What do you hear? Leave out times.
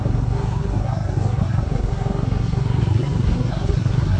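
A motor vehicle's engine running steadily as it drives along, heard from on board as a low drone.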